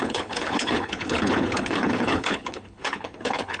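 Corrugated stainless steel flexible water heater connectors rattling and clicking against each other and their packaging as a handful is grabbed and pulled from a drawer: a dense run of metallic clicks, briefly easing about three seconds in.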